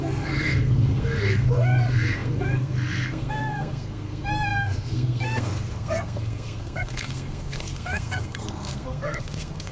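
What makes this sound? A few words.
cat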